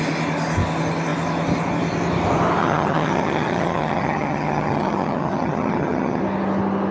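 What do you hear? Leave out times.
Continuous wind and tyre rush from an e-bike riding along a road.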